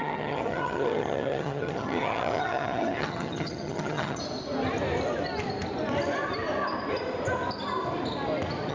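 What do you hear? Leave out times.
Indoor football match in an echoing sports hall: many voices calling and talking over one another, with the thuds of the ball being kicked and bouncing on the hall floor.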